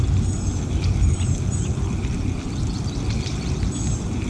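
Outdoor ambience: wind rumbling on the microphone, with faint high-pitched bird chirps a few times.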